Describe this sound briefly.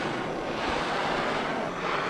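Handheld butane gas torch burning with a steady loud roar as its flame is played over a hanging lamb carcass.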